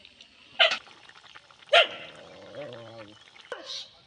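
An animal calling: two short, loud calls about a second apart, then a softer, wavering pitched call.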